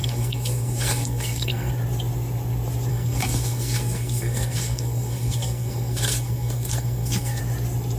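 Puppy biting and tugging at a hanging plush toy: faint scattered rustles and small clicks over a steady low hum.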